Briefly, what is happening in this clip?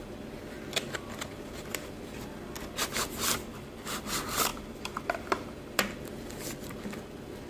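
Hands handling a cardboard box and sliding out a plastic-wrapped model bus.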